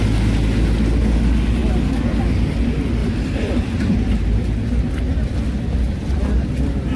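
Street ambience: indistinct voices of passersby over a steady low rumble.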